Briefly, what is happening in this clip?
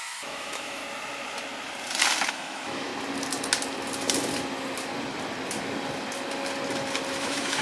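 Excavator-mounted Koala tree shear cutting through tree trunks and branches.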